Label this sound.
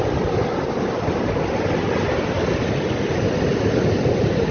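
ocean waves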